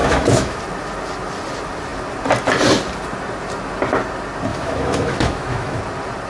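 A few light knocks and clicks of small tools and parts being handled on a work surface, scattered over a steady hiss. The loudest come right at the start and again about half a second later.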